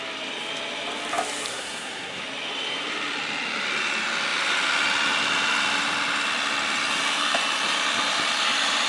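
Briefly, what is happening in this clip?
Bobcat E45 mini excavator running steadily as it digs, its engine and hydraulics working.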